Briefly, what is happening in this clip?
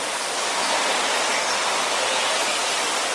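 Steady rushing whir of several air-resistance indoor rowing machines, their fan flywheels spinning together so the individual strokes blur into one continuous rush.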